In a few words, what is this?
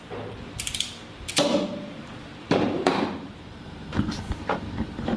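hand tools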